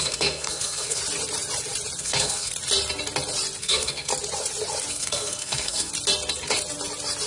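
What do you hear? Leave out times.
Egg sizzling in hot oil in a metal wok while a metal spatula chops and stirs it, scraping and knocking against the pan at irregular moments.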